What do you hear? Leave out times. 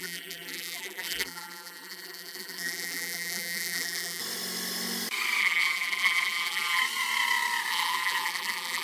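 Corded electric drill with a large hole saw cutting through a pine board.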